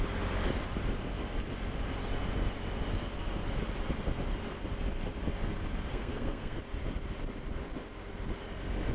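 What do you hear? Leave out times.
Steady wind rush on a helmet-mounted microphone, over the engine and road noise of a Honda PCX scooter riding at town speed.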